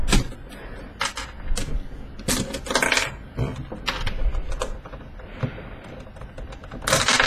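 Plastic pieces of a Dayan Megaminx clicking and knocking irregularly as the puzzle is pried apart by hand and pieces are set down on a table, with a denser flurry of clicks about two and a half seconds in and again near the end.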